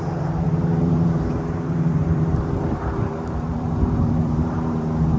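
An engine or motor running steadily: a low hum that holds its pitch, over a rumble of wind on the microphone.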